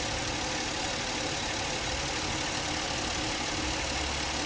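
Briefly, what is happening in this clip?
Car engine idling steadily, heard close up from the open engine bay.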